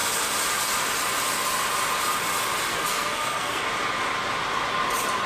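Running factory machinery: a steady, even hiss with a faint steady whine in it.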